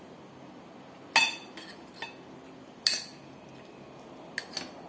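A metal spoon clinking against a ceramic bowl, about six separate clinks, the loudest about a second and a half and three seconds in.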